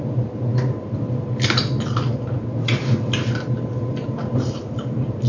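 Cooked blue crab shells being cracked and pulled apart by hand while eating: a scattered series of sharp, crunchy snaps and crackles.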